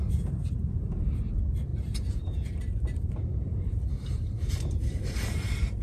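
Ford F-650 tow truck's engine idling with a steady low rumble, faint light ticks and scrapes above it.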